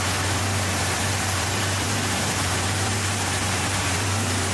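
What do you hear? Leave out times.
Komatsu PC1250 demolition excavator's diesel engine running, a steady deep drone over a constant rush of noise as the machine works its long demolition boom.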